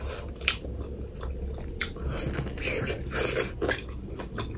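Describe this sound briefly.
Close-miked chewing and lip-smacking of someone eating rice and dal by hand, with many short wet clicks and fingers gathering rice on a plate.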